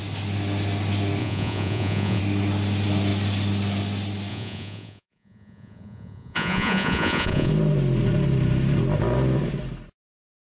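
Porsche flat-six engine running at a steady idle that cuts off suddenly about five seconds in. After a short quieter stretch it is revved up and down several times, which is the loudest part, and then the sound stops abruptly.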